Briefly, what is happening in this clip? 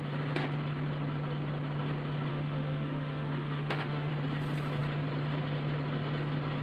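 Steady machine hum with a constant low drone, like a running fan or motor. A few faint clicks come through as a knife is pressed down to score a sheet of set dark chocolate.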